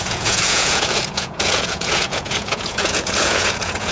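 Aluminium foil crinkling and crumpling as it is folded and pressed tightly around a rack of ribs, a dense crackle that comes and goes with the hand movements.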